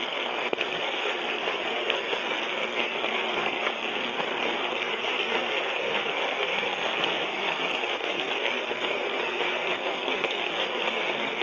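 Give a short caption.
Steady hiss and static from an AM radio receiver tuned to a distant station on 1260 kHz, an even noise band with no clear programme audio above it.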